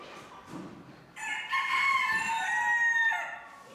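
A rooster crowing once: a single loud crow of about two seconds, starting just over a second in.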